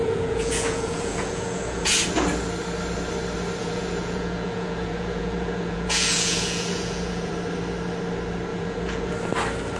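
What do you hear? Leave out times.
Steady hum of a rail car.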